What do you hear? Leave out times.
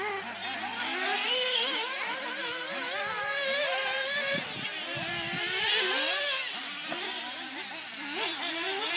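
Radio-controlled off-road buggy driving on a dirt track, its motor revving up and down quickly as it accelerates and slows through the corners and jumps.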